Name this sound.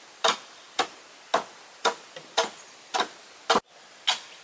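adze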